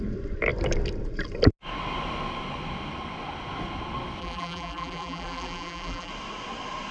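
Underwater bubbling and gurgling for about two seconds, then after a brief break a steady rush of seawater surging and churning over the rocks of a sea-cave pool.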